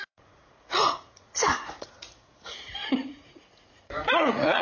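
Two short, sharp bursts of noise, then near the end a dog's drawn-out, wavering whine as it vocalizes back at a person.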